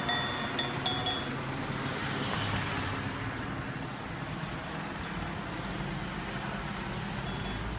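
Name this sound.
cowbell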